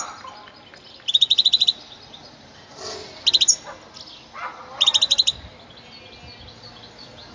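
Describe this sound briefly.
Young European goldfinch singing.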